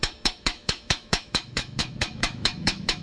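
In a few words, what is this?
wire brush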